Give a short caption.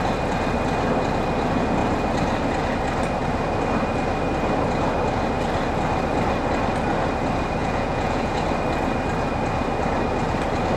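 Class 33 diesel-electric locomotive's Sulzer eight-cylinder engine running as it moves slowly past, with two steady high whining tones over the engine noise.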